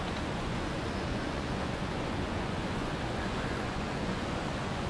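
Wind buffeting the microphone: a steady low rumbling rush with no distinct events.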